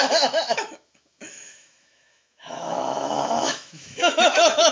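Wordless, tense vocal sounds from the onlookers: a pulsing, wavering voice, like strained laughter or whimpering, then a long breathy exhale, then more of the pulsing voice near the end.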